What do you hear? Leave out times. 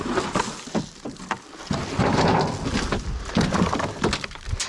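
Corrugated tin roofing sheets and old wooden boards being lifted and shifted by hand: irregular clattering, scraping and thuds of metal and wood.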